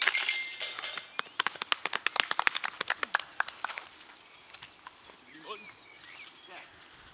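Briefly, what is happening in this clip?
Disc golf putts striking the chains of a metal basket.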